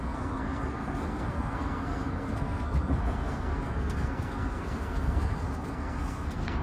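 Steady low road-and-engine rumble of a moving car, heard from inside the cabin.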